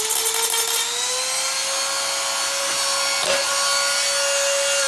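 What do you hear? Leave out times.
Dremel rotary tool whining at high speed.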